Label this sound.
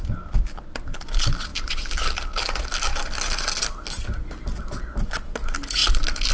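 foil wrapper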